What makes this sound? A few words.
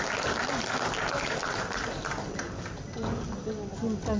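applause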